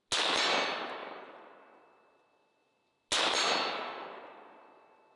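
Two rifle shots from an AR-15 with a 36-inch barrel, about three seconds apart, each a sharp crack followed by a long ringing decay with held metallic tones, the sound of a steel target being hit and ringing.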